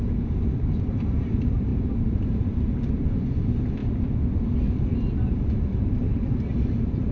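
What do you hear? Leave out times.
Steady low rumble of engine and airflow noise inside a jet airliner's cabin as it descends on approach to land.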